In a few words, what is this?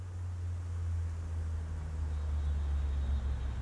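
traffic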